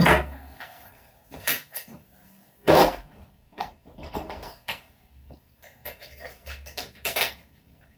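Several scattered knocks and clunks of equipment being handled at the grooming table, the loudest about three seconds in, with lighter clatter in between.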